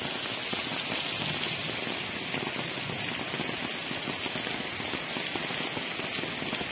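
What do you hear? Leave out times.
Heavy rain pouring steadily onto pavement and puddles: a dense, even hiss of drops.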